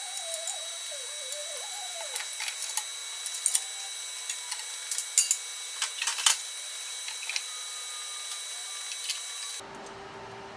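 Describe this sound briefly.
Workshop power tool running with a steady high whine, over scattered crackling and knocks.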